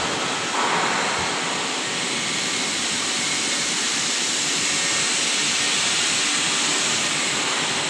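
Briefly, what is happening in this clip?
Steady loud hissing noise.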